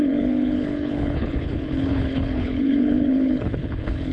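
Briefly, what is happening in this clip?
Motorcycle engine running steadily under way, its note wavering slightly, with a low rush of wind noise underneath.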